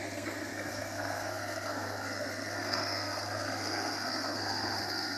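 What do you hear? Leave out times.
Tractor-driven Vishwakarma threshing machine running steadily while mustard stalks are fed into it, its drum and shakers making a continuous mechanical clatter over the tractor engine's steady hum.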